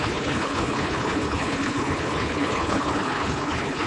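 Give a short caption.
Soontrue automatic facial tissue packing machine running in production: a steady, even mechanical noise over a constant low hum.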